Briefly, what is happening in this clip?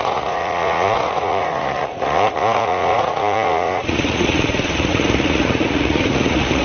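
Two-stroke chainsaw cutting through a sengon log, its engine pitch wavering up and down as the chain bites.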